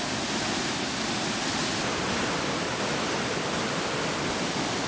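Rushing stream rapids: water tumbling white over rocks in a loud, steady rush.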